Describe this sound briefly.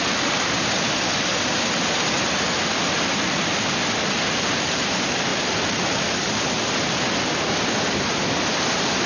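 Swollen floodwater rushing through a dam and churning into whitewater below it: a loud, steady rush of water without a break.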